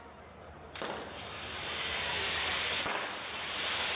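Ground fireworks: the hissing jets of a fireworks wheel, a sharp bang about half a second in, after which the hiss builds back up to a loud steady rush, and another crack about two and a half seconds in.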